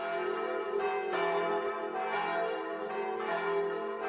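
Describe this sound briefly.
Church bells ringing, strike after strike at an uneven pace, each note ringing on over the last.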